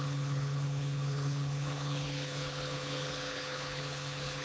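Random orbital sander running steadily against a wooden tabletop, a constant motor hum over the rough hiss of the pad on the wood, sanding the glued joints smooth.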